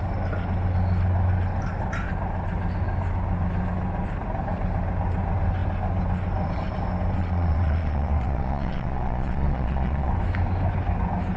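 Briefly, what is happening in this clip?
Steady low drone of idling diesel engines.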